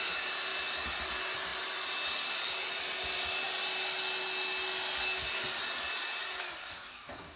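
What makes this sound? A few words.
vacuum cleaner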